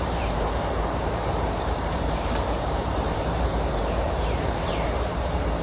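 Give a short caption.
Steady low hum and hiss of outdoor background, with a few faint short bird chirps and light scattered ticks of a paintbrush dabbing on the canvas.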